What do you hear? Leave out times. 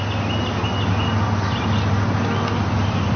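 Outdoor woodland ambience: a steady low rumble with faint, short bird chirps repeating.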